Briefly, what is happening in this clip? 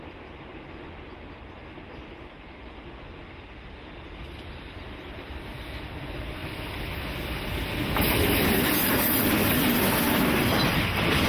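Container freight train hauled by JR Freight EF64 electric locomotives running past close by.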